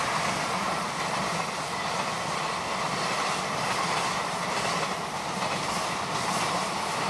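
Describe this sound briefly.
Container freight train hauled by a JR Freight EH500 electric locomotive passing close by: the steady running noise of its wagons' wheels on the rails.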